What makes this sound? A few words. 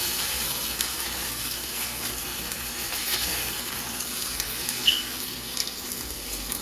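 frying food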